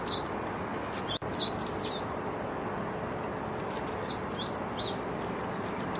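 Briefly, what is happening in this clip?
Small birds chirping in quick, high clusters of short notes over a steady background hiss.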